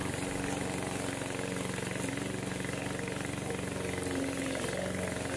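Petrol engine of a Vigorun VTC55090 remote-control tracked mower running at a steady speed, heard faintly at a distance, as the mower works through long wet grass.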